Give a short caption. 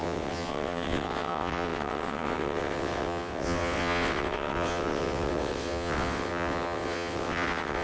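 Ringside sound of a boxing bout in a large hall: scattered thuds of gloved punches and footwork on the ring canvas, over a steady bed of indistinct crowd and corner voices.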